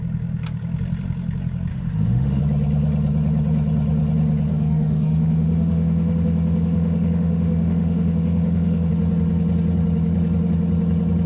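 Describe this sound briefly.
Mercury V8 four-stroke outboard engine running out of the water on a test stand.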